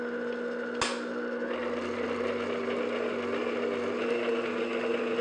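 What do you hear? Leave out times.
Electric stand mixer running on low speed, its motor humming steadily as the flat beater mixes chocolate cake batter in a glass bowl; the hum wavers a little with the load of the batter.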